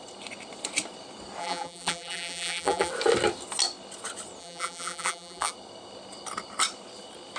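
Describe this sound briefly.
Hands handling the parts of a homemade cotton candy machine: a plastic container, a plastic colander, a salvaged blender motor with its switch board, and a metal cap.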